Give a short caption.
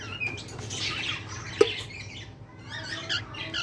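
Cockatiels in a nest box giving many short chirps and raspy squawks, with a low steady hum underneath.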